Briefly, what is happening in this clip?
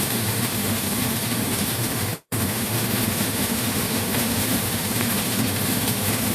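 Pieces of mayao fish frying in a little oil in a nonstick wok, a steady sizzle.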